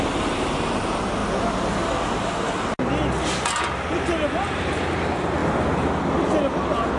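Steady road traffic noise with indistinct voices of people talking. The sound briefly cuts out about two and a half seconds in.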